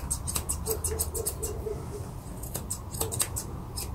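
Grooming scissors snipping a West Highland White Terrier's coat: faint quick cuts at an irregular pace, several a second.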